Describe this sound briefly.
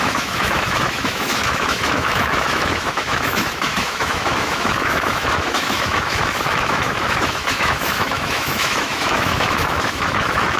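Passenger train coaches running at speed, heard close up from a coach window: steel wheels rolling on the track with quick clicks over the rail joints under a steady rush of noise.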